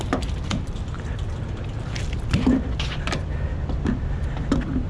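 Scattered light clicks and taps of metal fishing pliers and a landing net being handled on a wooden dock, over a steady low rumble.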